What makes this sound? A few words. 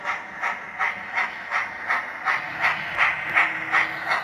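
model steam locomotive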